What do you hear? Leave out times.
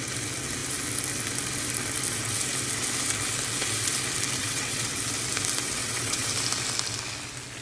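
Chicken legs frying in a skillet in their own rendered fat, with a steady sizzle and fine crackling.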